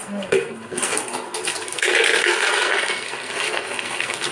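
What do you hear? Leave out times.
Kitchen handling noise.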